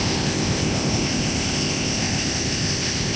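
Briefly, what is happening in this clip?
A hot-air balloon's propane burner firing: a loud, steady rushing blast.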